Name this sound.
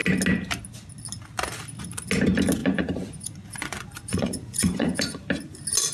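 pressure cooker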